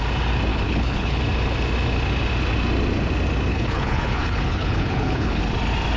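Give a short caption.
Yamaha Grand Filano scooter being ridden on the road: steady engine and road noise with a low rumble.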